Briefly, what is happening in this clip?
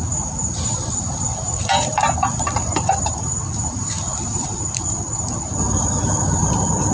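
Night insects keeping up one steady high-pitched trill, over a log campfire crackling with a dozen or so sharp pops scattered through, the loudest sounds, several in quick clusters.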